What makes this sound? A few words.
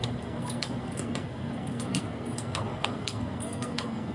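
metal tools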